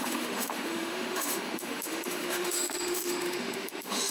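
Ratchet torque wrench and socket tightening water pump bolts: scattered sharp metallic clicks and clinks of the ratchet and socket on the bolts, over a low steady hum.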